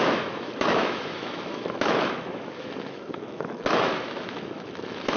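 Aerial fireworks bursting overhead: five sharp bangs at uneven intervals of about one to two seconds, each trailing off over a second or so.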